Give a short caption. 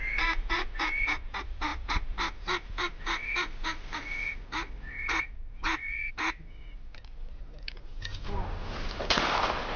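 Mallard quacking: a few separate calls.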